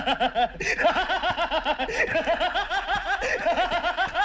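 Men laughing loudly and at length in rapid, repeated 'ha-ha' bursts. A deep male laugh is joined by other men's voices laughing over it.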